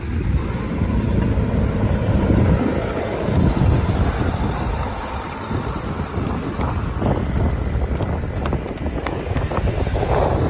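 Wind buffeting a handheld phone microphone that is carried along at running pace, a steady low rumble, with a few short knocks in the second half.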